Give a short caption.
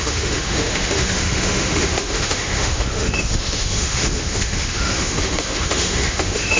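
Covered hopper cars of a freight train rolling past at a steady speed: a continuous rumble and clatter of steel wheels on the rails.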